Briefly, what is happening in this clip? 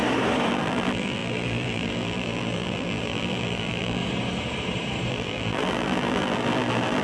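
Handheld gas blowtorch running.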